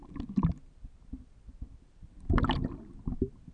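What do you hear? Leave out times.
Water splashing and sloshing in short irregular bursts.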